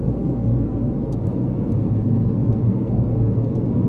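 Car engine and tyre noise heard from inside the cabin as the car pulls onto the road and drives off. A steady low rumble swells slightly at the start as it picks up speed.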